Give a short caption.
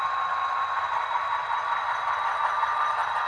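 HO scale model diesel locomotives running past, a steady whirring hum with a faint tone that rises slightly, growing louder as they come close.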